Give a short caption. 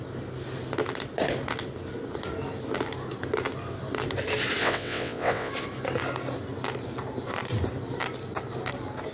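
Dry raw basmati rice handled with a plastic spoon in a plastic bowl.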